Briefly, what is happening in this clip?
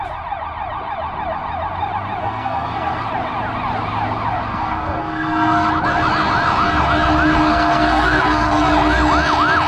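Fire truck sirens.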